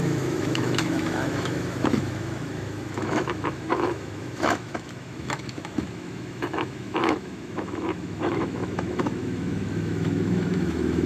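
Small plastic action-camera accessory parts clicking and tapping as they are handled and fitted together, a scattered series of sharp clicks, over a steady low engine-like hum.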